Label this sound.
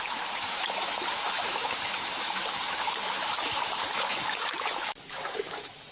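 water splashing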